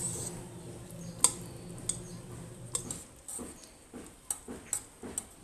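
Metal ladle clinking against a stainless steel pot while fish soup is scooped out: a handful of sharp clinks, the loudest about a second in.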